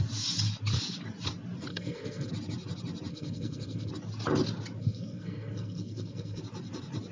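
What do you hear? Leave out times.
Coloured pencils shading on paper: a faint, continuous scratching of pencil strokes.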